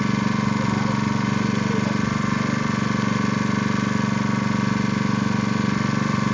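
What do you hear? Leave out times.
Airlessco Sure Stripe 3650 line striper running steadily: its small petrol engine drives the airless piston pump, which is circulating water through the return line to flush the storage oil out of the pump.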